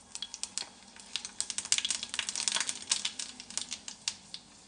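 Tarka spluttering in a small frying pan: mustard seeds popping and dry red chillies crackling in hot ghee, a quick irregular patter of sharp pops that thins out near the end.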